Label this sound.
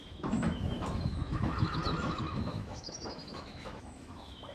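horse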